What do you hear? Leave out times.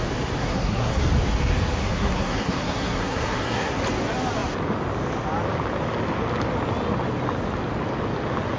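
City street traffic noise.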